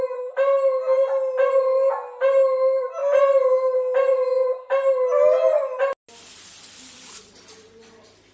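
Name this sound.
dog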